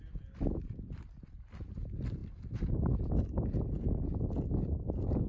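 Footsteps on a dirt and gravel hiking trail at a walking pace, about two steps a second, over a low rumble that gets louder about halfway through.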